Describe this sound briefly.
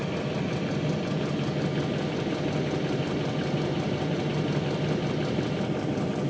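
BMW M62B44TU 4.4-litre V8 idling steadily, heard from outside at the front wheel arches, where its timing-chain rattle is checked for.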